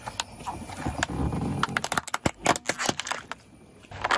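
Plastic toy truck cracking and snapping under a car tyre: a rapid run of sharp cracks over a low rumble. A loud crunch comes near the end.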